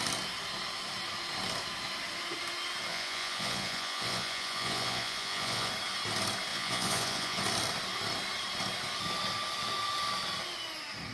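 Electric hand mixer running steadily, its beaters creaming melted butter and caster sugar in a glass bowl; near the end it is switched off and winds down.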